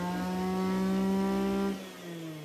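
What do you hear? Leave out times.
Maruyama BIGM AC32SA brush cutter's 32 cc two-stroke engine idling.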